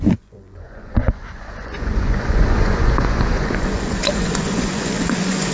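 Light clicks and taps of a crossbow being handled in a tree stand, single knocks every second or so over a steady hiss.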